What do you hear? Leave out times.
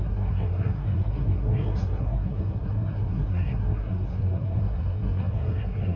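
Steady low running rumble of a train heard from inside the driver's cab, with scattered light clicks and knocks from the wheels and track.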